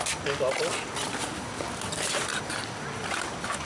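Scattered brief rustles and scuffs from a drawstring gear bag being lifted and handled and shoes shifting on pavement, with a short vocal sound a little under a second in.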